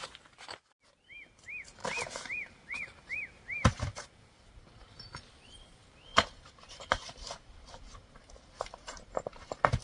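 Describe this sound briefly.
Flat stones being laid by hand into a dry-stone floor: scattered irregular clicks and knocks of stone set down on stone, with scraping and shuffling between them.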